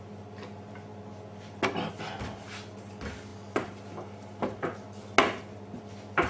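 Wooden rolling pin working dough on a floured table, with several sharp knocks and clacks as the pin is lifted, shifted and set down on the surface. They start a little after a second in and come irregularly over a steady low hum.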